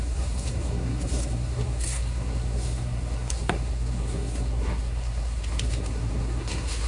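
Handling noise from a plastic pistol crossbow being turned over in the hands: scattered light clicks and rustles, with one sharper click about three and a half seconds in, over a steady low hum.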